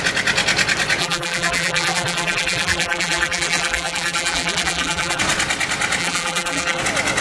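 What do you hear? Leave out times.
1916 Waterloo steam traction engine running while standing, giving a fast, steady mechanical beat.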